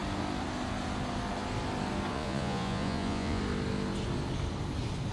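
A motor vehicle's engine running close by with a steady hum. The hum fades out about four seconds in, leaving a steady broad hiss.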